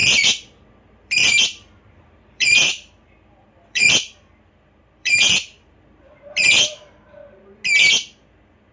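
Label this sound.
lovebird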